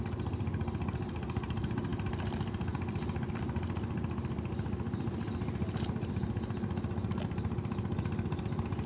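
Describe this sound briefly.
An engine idling steadily, a low even drone that does not change.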